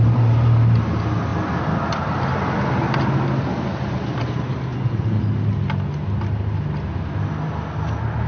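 Steady low rumble of a motor vehicle's engine running nearby, with a few faint clicks from a socket wrench loosening oil-pan bolts.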